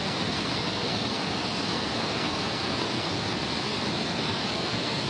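Niagara River rapids rushing: a loud, steady noise of white water pouring over rocks, even throughout with no breaks.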